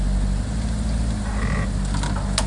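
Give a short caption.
Vehicle engine idling steadily, a low even drone.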